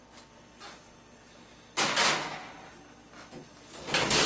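Kitchen oven as a cake pan goes in: a metal scrape of pan and rack about two seconds in, then the oven door shut with a clunk near the end.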